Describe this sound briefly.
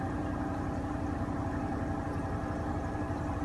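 Steady mechanical hum with a few unchanging tones over a low drone.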